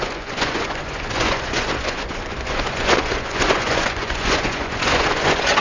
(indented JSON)
{
  "title": "Športni park, Nova Gorica, Slovenija - Ena vrečka vetra in smeti za ob tenisu",
  "date": "2017-06-07 13:03:00",
  "description": "A trash bag having fun with the wind.",
  "latitude": "45.96",
  "longitude": "13.64",
  "altitude": "90",
  "timezone": "Europe/Ljubljana"
}